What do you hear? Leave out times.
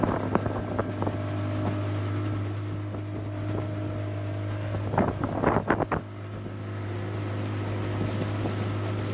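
Small boat's outboard motor running steadily underway, with water splashing against the hull now and then and wind on the microphone.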